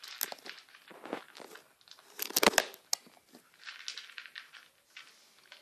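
Cat eating from a bowl close to the microphone, with irregular chewing crunches; the loudest cluster of crunches comes nearly two and a half seconds in.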